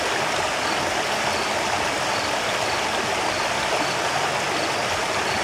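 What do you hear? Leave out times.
Shallow river at its low summer level rushing steadily over and around rounded boulders, a continuous even splashing and burbling of water through a rocky riffle.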